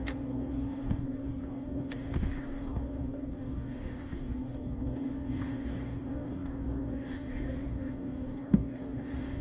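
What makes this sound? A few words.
boat motor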